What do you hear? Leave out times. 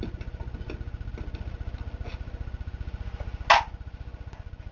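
Ratchet wrench clicking and metal-on-metal knocks as torqued-down bolts are worked loose on a Ford C4 transmission case.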